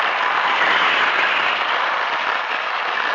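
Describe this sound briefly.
Plarail toy Shinkansen's battery motor and plastic wheels running on plastic track.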